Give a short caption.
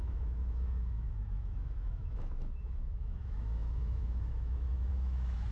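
Steady low rumble of wind on a vehicle-mounted camera and a motor running as it rides along a street, with the pitch gliding slightly as it speeds up and slows.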